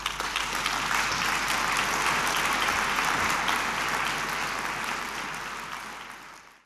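Audience applauding, swelling within the first second, holding, then tapering off and cut off abruptly near the end.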